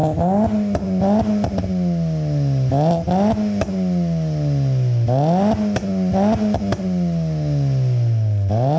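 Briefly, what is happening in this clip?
Kia Rio sedan's engine revved repeatedly through an aftermarket cat-back exhaust.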